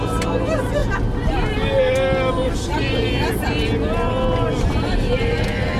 Донецька область, Украина - Беседы и пение в автобусе
Беседы в салоне и пение песен пассажирами